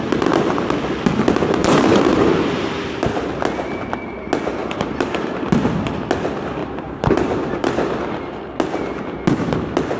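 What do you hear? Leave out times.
Aerial fireworks display.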